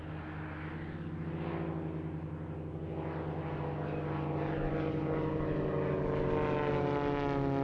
Aerodrom Grobnik
Aero-meeting-show @ Grobnik field.
Pilatus plane in the air.
22 May 2007, 13:15